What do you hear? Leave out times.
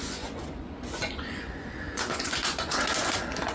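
Cardboard motherboard box being opened and handled.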